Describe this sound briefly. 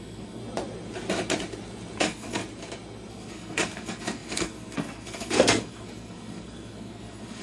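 A small dog tugging at a baguette jammed in a cabinet opening.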